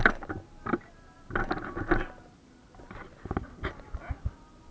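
Scattered knocks and scrapes close to the microphone as a small toy RC car is handled and moved, its motor stopped, with faint voices in the room.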